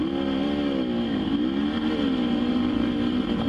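Dirt bike engine revving under load through deep mud, its pitch dipping and climbing as the throttle is worked and the bike picks up speed.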